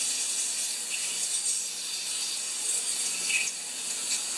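Aerosol carburetor cleaner spraying onto a small-engine carburetor in a steady hiss.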